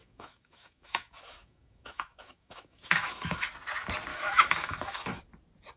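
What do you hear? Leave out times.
Black ink pad dabbed and rubbed along the edges of a cardstock cutout.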